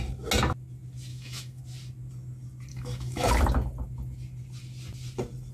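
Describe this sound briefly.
Kitchen clatter of dishes and a metal pot being handled on a counter.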